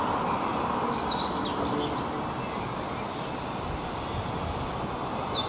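A small songbird chirping in two short runs of quick high notes, about half a second in and again near the end, over a steady outdoor background hiss.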